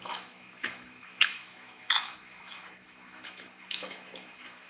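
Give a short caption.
Crunchy Granny Goose Tortillos corn chips being bitten and chewed.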